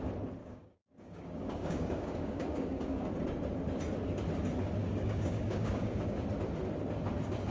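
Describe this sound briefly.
A train running along the track, heard at the coupling between an EMD G12 diesel locomotive and the next vehicle. A steady rumble of engine and wheels on rails, with a clatter of small knocks.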